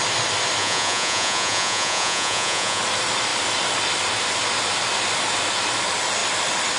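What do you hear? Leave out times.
Hand-held electric drill running steadily with a polishing bit against a resin sculpture, a continuous hissy whir.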